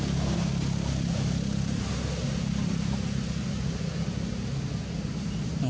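A steady low hum of an engine running nearby, with a noisy hiss over it.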